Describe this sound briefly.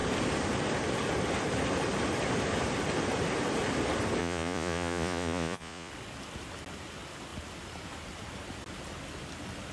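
Floodwater rushing and rain falling, a steady noisy rush that jumps abruptly in level several times.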